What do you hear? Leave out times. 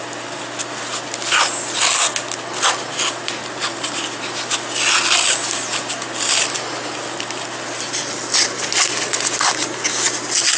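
Adhesive bandage tape being pulled off the roll and wrapped around a splint on a cat's front leg: irregular short rasping rips and rustles.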